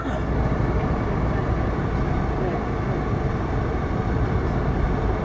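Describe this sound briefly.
Car engine and road noise heard inside the cabin of a moving car, steady throughout.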